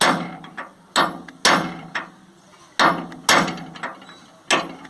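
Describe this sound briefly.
Hammer blows on a steel drift against a tractor trolley's wheel hub during a bearing change.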